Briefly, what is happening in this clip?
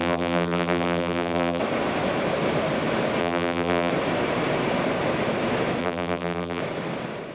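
Steady rushing of air moving through a tunnel under construction.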